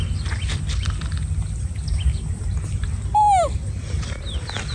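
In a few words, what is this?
monkey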